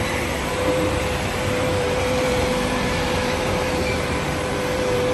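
Makita VC010G 40Vmax cordless upright vacuum cleaner running steadily, a continuous rushing of air with one steady mid-pitched whine, as it is pushed over a bare concrete floor.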